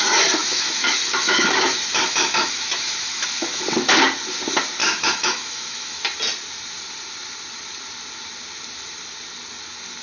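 Chopped onions and garlic sizzling as they fry in hot oil in a large metal pot, while a metal spoon stirs them and knocks against the pot with sharp clicks. The stirring stops about six seconds in, leaving a steady, quieter sizzle.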